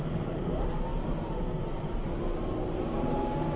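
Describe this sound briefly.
Kubota M5-91 tractor's four-cylinder turbo-diesel engine running under load while pushing snow, its speed rising and falling.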